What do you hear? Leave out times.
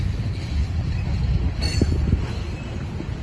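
Loaded rock train's freight cars rolling past: a steady, loud rumble of steel wheels on rail. A few short high-pitched wheel squeals come through now and then.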